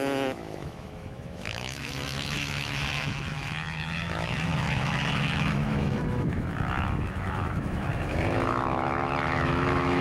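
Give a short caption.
Ice-racing motorcycle engines revving hard, climbing and falling in pitch over and over as bikes accelerate, shift and ease off.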